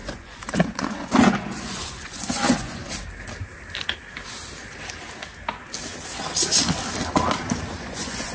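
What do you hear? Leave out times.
Scattered scrapes, knocks and rustles of handling: a hardback book picked up off a gritty, debris-covered floor and turned in the hand.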